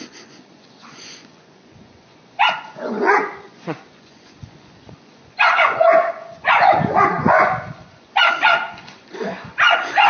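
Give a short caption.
Dog barking during play, in short sharp barks.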